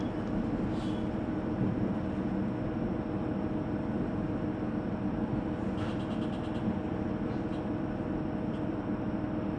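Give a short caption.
Cabin running noise of a JR Hokkaido H100 diesel-electric railcar under way: a steady drone of engine and wheels on the rails, with a constant whine and now and then a faint click.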